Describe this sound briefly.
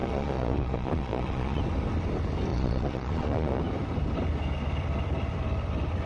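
Wind buffeting the microphone on a moving Honda SP125 motorcycle, a steady low rumble with the bike's engine and road noise beneath it.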